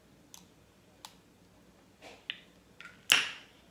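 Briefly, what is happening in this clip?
Cooked crab legs being snapped apart by hand: a series of sharp shell cracks and snaps.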